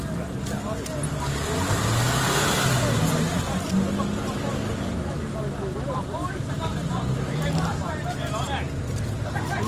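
A small Suzuki SJ-type 4x4's engine revving up and down as it crawls through a deep, muddy water hole, with a louder rush of noise about one to three seconds in. People talk in the background.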